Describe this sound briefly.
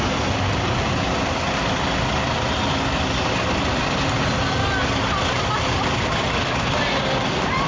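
Large coach bus idling, a steady low engine noise under scattered voices of people gathered around it.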